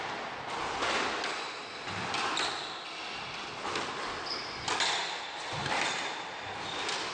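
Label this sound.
squash ball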